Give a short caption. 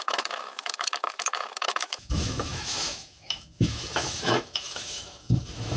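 Wooden rolling pin rolling out flatbread dough on a countertop: long stretches of rapid rattling and scraping as the pin rolls back and forth, with sharp knocks now and then.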